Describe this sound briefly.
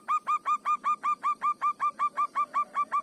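Zebra dove (perkutut) calling.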